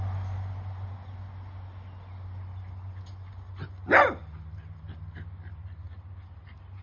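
A small dog barks once, sharply, about three and a half seconds in, over a steady low hum.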